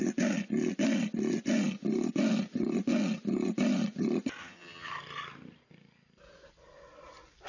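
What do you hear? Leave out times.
Leopard vocalising.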